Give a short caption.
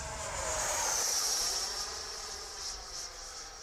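Electric ducted fan (Wemotec 90 mm) of a scratch-built Messerschmitt P.1112 RC jet whining on a fly-past.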